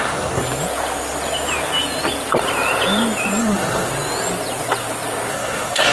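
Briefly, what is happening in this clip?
Outdoor wetland ambience: scattered small bird chirps over a steady high insect drone.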